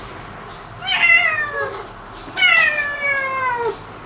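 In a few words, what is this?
cat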